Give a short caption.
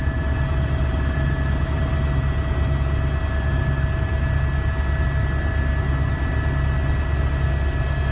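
Helicopter cabin noise in flight: a steady low drone from the rotor and engine with steady high whining tones over it.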